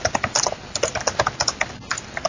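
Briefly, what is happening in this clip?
Computer keyboard typing.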